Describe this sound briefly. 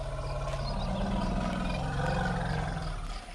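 Elephant calling.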